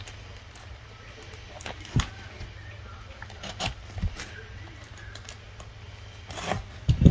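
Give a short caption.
Plastic shrink-wrap being torn and crinkled, and a cardboard trading-card deck box opened by hand, in irregular crackles and clicks.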